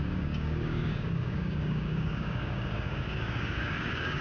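Motorcycle engine running at low speed as the bike rides along, a steady low rumble; a hiss swells about three and a half seconds in.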